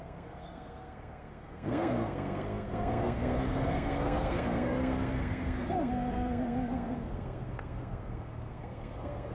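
Motorcycle engine revving hard under acceleration. About two seconds in the engine note jumps up and climbs in pitch, drops once near the middle, then holds steadier and fades.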